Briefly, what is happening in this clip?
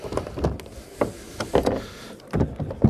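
Hollow plastic kayak parts knocking and clunking as the hatch cover and hull sections are handled: a string of irregular knocks.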